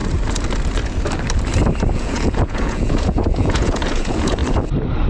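Wind buffeting the microphone while a mountain bike rides fast down a trail, with constant rattling and knocking from the bike over rough ground.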